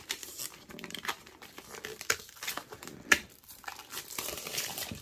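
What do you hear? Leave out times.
A pocket knife slitting the clear plastic shrink wrap on a product box gives a few scattered scratches and clicks.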